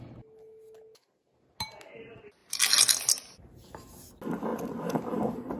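Kitchen sounds of ingredients going into bowls and being mixed: light clinks and handling noises, a bright rustling hiss about two and a half seconds in, then about a second and a half of scraping stirring in a bowl.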